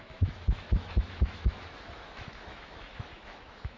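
Audience applause. In the first two seconds there is a quick run of about six low thumps on the handheld microphone.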